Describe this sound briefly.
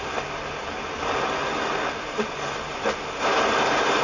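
Hiss and static from a single-tube reflex medium-wave radio, played through a powered speaker while its tuning knob is turned between stations.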